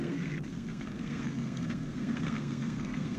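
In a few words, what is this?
motorcycle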